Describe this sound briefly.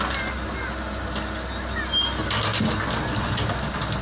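Hydraulic excavator engine running steadily while its steel bucket digs into a bank of rocks and mud.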